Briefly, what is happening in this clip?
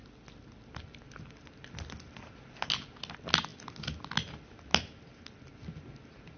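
Italian Greyhound chewing a rawhide Dingo bone up close: irregular crunches, crackles and tearing as its teeth work the rawhide.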